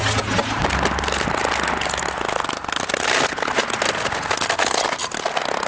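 Cured sodium silicate (water glass) sand mold being broken off an aluminum casting with a mallet and chisel: a dense run of sharp cracks and crunches as the hard, sandstone-like sand breaks into chunks.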